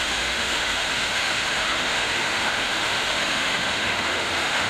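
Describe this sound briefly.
Trailed wood chipper with a hydraulic crane feeding arm, running steadily.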